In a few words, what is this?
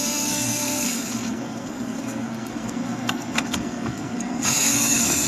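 drill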